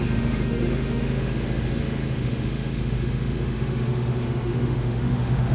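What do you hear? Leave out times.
Wright Stander stand-on commercial mower's engine running steadily under load while cutting grass, growing louder as it passes close by mid-way and easing off as it moves away.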